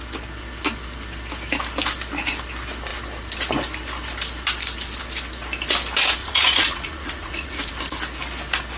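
Close-miked eating sounds of quail being picked apart by hand and chewed: scattered wet clicks, smacks and small crunches, with a louder cluster about six seconds in.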